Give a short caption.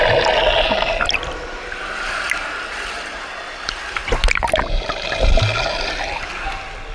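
Water splashing and gurgling.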